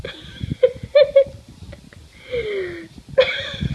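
A person's breathy, wheezing laughter in short bursts, with a longer falling breathy sound about two and a half seconds in.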